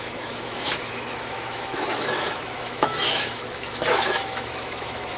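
Wooden spatula stirring a thick, simmering sugar syrup in an aluminum pot: a couple of light knocks of wood on the pot, then three scraping swishes. The syrup is boiling down nearly to thread stage.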